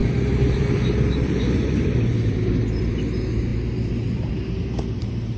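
A big vehicle driving past, its engine a steady low rumble that slowly fades.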